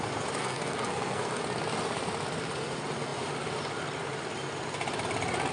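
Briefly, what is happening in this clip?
Several small gasoline engines of Tomorrowland Speedway ride cars running together at idle and low speed as the cars creep forward in line, a steady engine drone.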